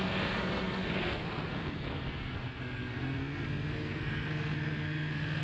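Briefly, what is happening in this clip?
Snowmobile engine running steadily under a rider.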